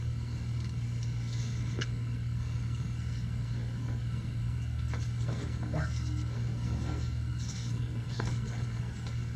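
Room tone: a steady low hum with a few faint, short clicks scattered through it.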